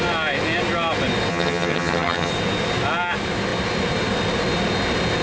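Steady drone and high whine of a GE CF6 turbofan running on an A300-600, heard inside the cockpit just after start, its exhaust temperature having peaked at 512 and now coming down as it settles. Voices come in briefly a few times over it.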